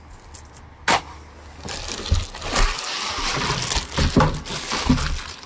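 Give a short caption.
Plastic packaging bags crinkling and rustling as parts are handled in and lifted out of a cardboard box, with a few sharp knocks and taps against the cardboard.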